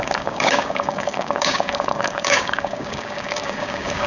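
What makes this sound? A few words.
spoon and pan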